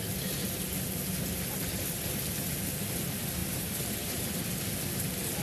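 A swarm of insects crawling over a body, heard as a loud, steady, dense hiss like heavy rain.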